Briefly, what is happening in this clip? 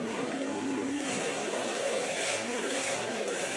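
Lifted mud truck on giant tractor tires, its engine revving up and down as it churns through water and mud, with splashing spray.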